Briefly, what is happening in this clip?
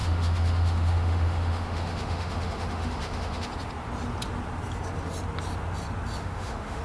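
Wooden tongue depressors scraping and tapping against each other and the rim of a plastic bottle as thick gel coat pigment is scraped off one stick with another: a run of light scratches and small ticks.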